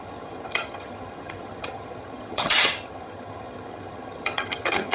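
Metal parts of a motorcycle's rear suspension linkage clinking and clicking as they are fitted by hand, with one louder clank about two and a half seconds in and a quick run of clicks near the end.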